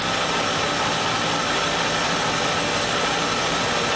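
Milling machine table power feed running steadily, driving the table across, with a faint steady whine over a level mechanical hum.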